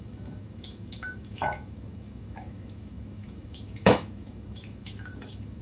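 A few faint wet taps and soft plops of stir-fried chicken and vegetables dropping into a serving bowl, the loudest about three and a half seconds in; otherwise near silence.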